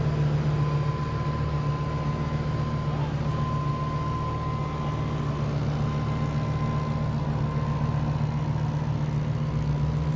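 Lamborghini Huracán LP610-4's 5.2-litre V10 idling steadily while the car rolls slowly at walking pace, with no revving.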